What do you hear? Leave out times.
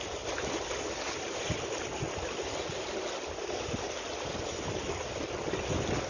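Choppy sea water washing in a steady rush, with wind buffeting the microphone in low, uneven rumbles.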